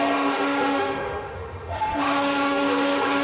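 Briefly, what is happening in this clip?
Norfolk Southern SD40-2 diesel locomotive's multi-chime air horn sounding a loud chord in two long blasts.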